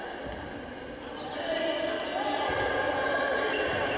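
Basketball arena ambience during a game: a low background of faint voices and court noise in a large hall, getting a little louder after about a second and a half.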